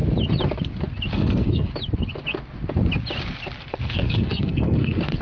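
Young broiler chickens peeping, many short high cheeps overlapping, while they peck grain from a plastic feed tray, with scattered light taps. A loud low rumble runs underneath.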